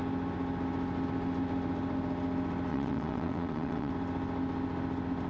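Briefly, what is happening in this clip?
Inside the passenger saloon of a Class 158 diesel multiple unit running at speed: a steady hum from the underfloor diesel engine, several even tones, over rumbling wheel and rail noise.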